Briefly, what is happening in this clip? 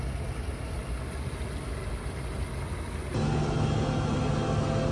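A low, even rumbling noise.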